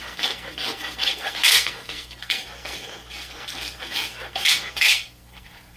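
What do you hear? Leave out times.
Kinsmart 1:36 Ford GT pull-back diecast cars being drawn back along the paper track to wind their spring motors: a series of short rasping scrapes of wheels and clockwork.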